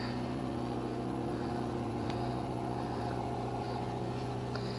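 Kawasaki ZX-6R's inline four-cylinder engine idling steadily while it warms up.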